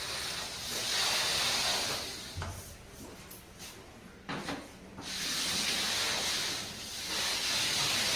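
Tapepro compound applicator tube with a corner finisher head being run along an internal drywall corner, spreading joint compound: a noisy scraping rub in two long strokes, with a few short knocks in between.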